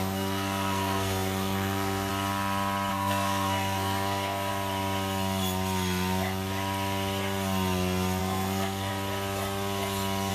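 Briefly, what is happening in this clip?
Petrol brush cutter engine running fast with a steady buzz.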